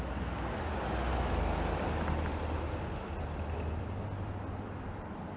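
Road traffic noise from the street alongside, mixed with a low wind rumble on the microphone of a moving bicycle, swelling slightly about one and a half seconds in.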